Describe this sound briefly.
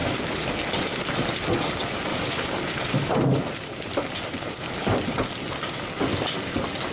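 Hail and rain pelting a car's roof and windshield.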